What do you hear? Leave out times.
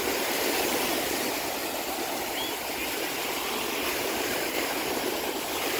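Small ocean waves breaking and washing up the beach.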